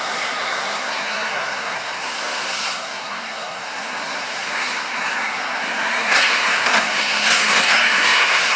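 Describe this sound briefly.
New Holland CR9090 combine harvester running at full work, cutting wheat and unloading grain on the move, with a JCB Fastrac tractor and trailer running alongside.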